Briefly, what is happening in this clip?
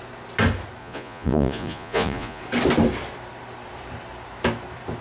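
Irregular short scrapes and sharp knocks of a hand scraper working along a freshly waxed ski, cleaning wax off its edges.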